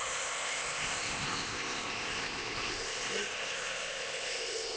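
Electric angle grinder with a thin cut-off disc running steadily and cutting through a brass rod: a continuous motor whine over a grinding hiss. The whine drops slightly in pitch near the end.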